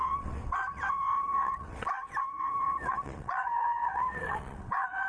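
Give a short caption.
Small black-and-tan dog crying out in about ten drawn-out, high-pitched yelps and whines, one after another. The dog is hurt; the rider thinks it has a broken leg.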